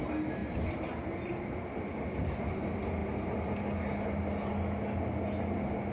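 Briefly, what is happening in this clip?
Onboard running noise of an MTR M-Train carriage in motion: steady rumble of wheels on rail with a low hum, and a faint electric traction whine rising slowly in pitch as the train picks up speed.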